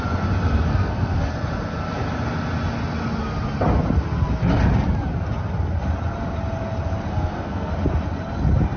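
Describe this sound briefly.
Caterpillar 735C articulated dump truck's diesel engine running steadily while the dump body is lowered, with a few sharp knocks.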